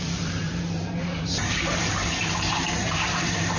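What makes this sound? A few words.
water tap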